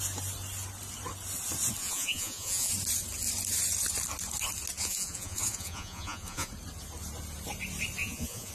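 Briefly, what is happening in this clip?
A bully-breed dog chews and gnaws on something in the grass.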